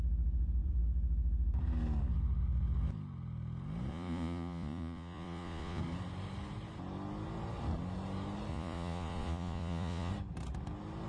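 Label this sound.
car engine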